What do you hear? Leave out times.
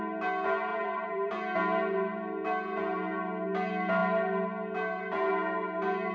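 Cast steel church bells ringing up close inside the bell tower.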